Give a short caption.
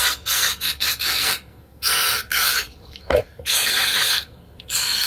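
Aerosol brake cleaner sprayed in several short hissing bursts.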